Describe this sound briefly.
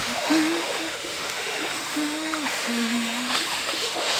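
Floodwater splashing and sloshing as people wade through it alongside an inflatable rubber rescue boat, with many small splashes.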